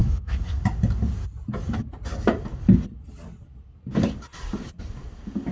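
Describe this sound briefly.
Footsteps and knocks on the old wooden floorboards of a railroad car, irregular and spaced out.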